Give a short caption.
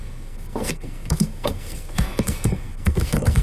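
Typing on a laptop-style keyboard.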